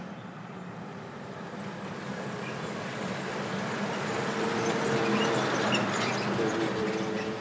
Cl. 75 #28:97, Bogotá, Colombia - little busy environment Bogota
This place is a sidewalk path in a middle stratum neighborhood, located in Bogotá. This place has a little crowded environment where you can hear Cars and motorcycles move from one place to another and it gets pretty close to the microphone.
You can also hear in the distance some dog barking and birds. The audio was recorded in the afternoon, specifically at 8 pm. The recorder that we used was a Zoom H6 with a stereo microphone and a xy technique.
Región Andina, Colombia, 22 May 2021, 08:00